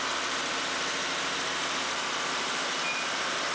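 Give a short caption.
1986 Case 680K backhoe loader's diesel engine idling steadily.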